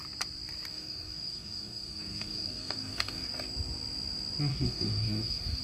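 Small screwdriver driving screws into a plastic antenna housing: a few light clicks and handling rumble. A steady high insect trill runs behind it, and a short laugh comes near the end.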